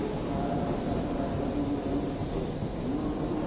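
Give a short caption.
Mumbai AC EMU suburban electric train rolling past at close range as it pulls into the platform: a loud, steady rumble of wheels and running gear, with a low hum that comes and goes.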